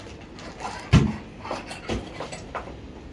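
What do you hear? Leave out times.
Shrink-wrapped cardboard box being handled and turned over: scattered soft knocks, rubs and crinkles of the plastic wrap.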